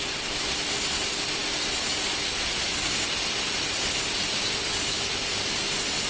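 Steady hiss of running aquarium filters with a faint, even motor hum underneath.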